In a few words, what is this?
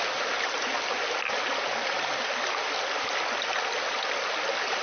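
stream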